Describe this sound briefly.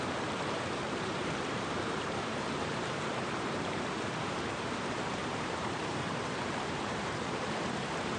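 Creek water rushing over rocks below a waterfall: a steady, loud, even rush with no breaks.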